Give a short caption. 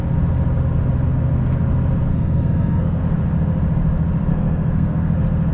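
Volvo FH 540 truck's 13-litre straight-six diesel running steadily at cruise, a constant low drone with road noise.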